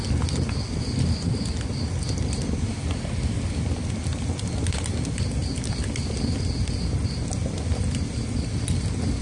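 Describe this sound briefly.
Wood fire of split planks burning: a steady low rumble of flames with scattered sharp crackles and pops.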